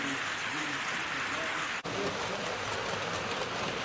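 Hornby tinplate model trains clattering round tinplate track, a steady dense rattle of wheels on rails. The sound cuts out for an instant about one and a half seconds in.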